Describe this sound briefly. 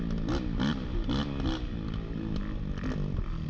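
Dirt bike engine revving up and down as it is ridden hard over rough off-road ground, with clatter and knocks from the bike over the terrain.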